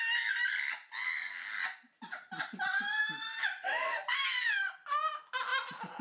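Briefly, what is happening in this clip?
A woman shrieking and laughing in high, gliding, breathless peals that start suddenly.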